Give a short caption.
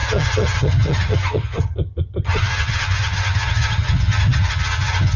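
Quad bike (ATV) engine being cranked with a fast repeating starter rhythm.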